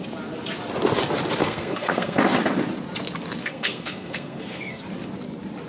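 Long-tailed macaque mother and infant scuffling on a dusty paved floor: a soft rustling scramble in the first half, then several sharp clicks and one brief high squeak about five seconds in.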